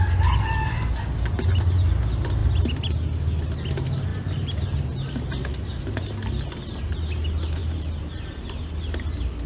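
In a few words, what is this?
duckling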